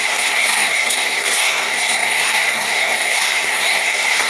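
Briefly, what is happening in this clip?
Battery-operated Yonezawa Happy the Clown Puppet Show tin toy running: its motor and gears whirring with a steady metallic jingling and rattling as the clown works the Pinocchio puppet.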